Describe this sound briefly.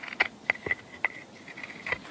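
A knife carving a piece of hard ash wood for a mallet: irregular short scraping cuts, sometimes in quick runs, as shavings come off.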